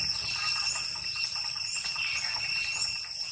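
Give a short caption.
Steady high-pitched insect drone, several held tones at once, with a few short chirping calls over it.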